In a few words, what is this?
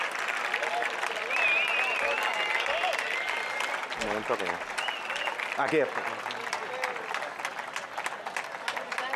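applause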